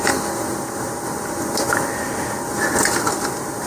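Three faint, sharp clicks about a second apart over quiet room tone: small handling sounds of a steel ruler being shifted against a rocket body tube while a measurement is lined up.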